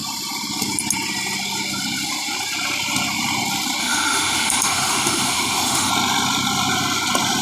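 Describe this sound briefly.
Ford 4000 tractor engine working under load as it pulls a heavily loaded sugarcane trolley through soft field soil. It grows steadily louder as it comes close, peaks.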